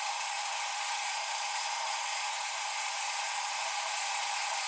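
Metal lathe running steadily with a turning tool cleaning up the outer diameter of a collet chuck blank, a steady even hiss.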